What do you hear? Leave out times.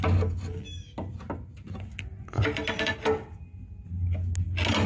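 Steel pry bar levering against the flexplate ring gear teeth through the starter opening to turn the torque converter, in four short bursts of metal scraping and clicking.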